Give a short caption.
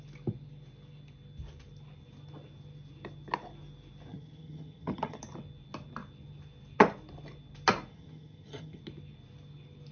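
Scattered light clicks and knocks of wooden kitchenware being handled: wooden spice pots, their lids and wooden spoons tapping against each other and a wooden bowl.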